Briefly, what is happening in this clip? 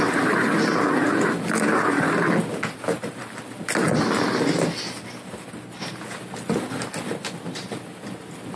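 Plastic ball rattling and rolling around the track of a cat's circular ball-track toy as the cat bats at it.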